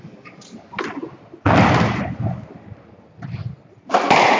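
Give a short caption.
Squash rally.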